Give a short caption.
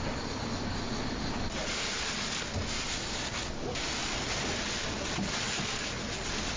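Busy food-stall kitchen ambience: utensils and dishes clattering and knocking, with background voices under a steady hiss.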